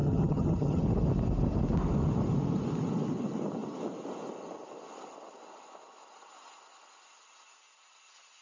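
Wind rushing over an action camera's microphone with road rumble while riding a bicycle, a dense low noise that fades away over a few seconds to a faint hiss.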